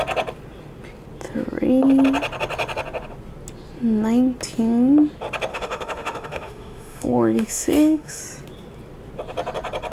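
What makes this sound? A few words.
scratch-off ticket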